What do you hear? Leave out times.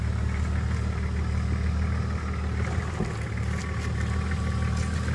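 Off-road 4x4 vehicle's engine running steadily at low revs.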